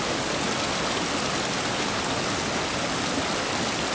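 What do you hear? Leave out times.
Whitewater rapids rushing over and around rocks: a steady, unbroken roar of fast-moving water.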